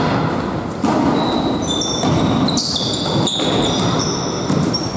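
Volleyball rally on an indoor court: several sharp hits of the ball, roughly a second apart, with many short, high sneaker squeaks on the gym floor between them.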